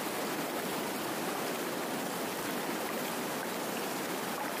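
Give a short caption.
Small waves lapping at the edge of a sandy estuary shore, a steady, even wash of water, fairly quiet.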